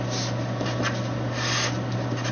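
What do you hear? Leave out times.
Pen writing on paper: a series of short, scratchy strokes as an arrow and a small x-y table are drawn.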